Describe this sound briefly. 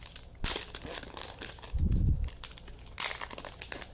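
Crinkling and rustling of trading-card pack wrappers and cards being handled.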